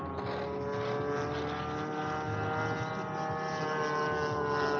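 Gas engine of a radio-controlled Extra 300 aerobatic model plane running in flight, a steady propeller drone whose pitch wavers slowly up and down. The engine has been missing, which the pilot thinks might have to do with the ignition batteries he changed.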